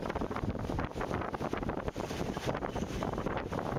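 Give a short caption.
Hurricane wind blasting across the microphone: a loud, gusting rush and rumble that never lets up.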